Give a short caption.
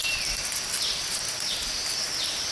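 Forest ambience.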